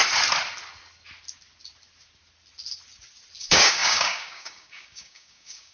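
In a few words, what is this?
pistol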